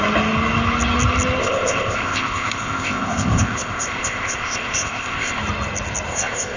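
Insects chirping in a steady series of short high chirps, about four a second, with a short pause about half a second in, over a faint background rumble.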